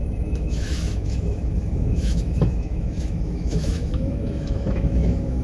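Low steady rumble inside a car's cabin while it sits in slow traffic, with a few short clicks and rustles about a half, two and three and a half seconds in.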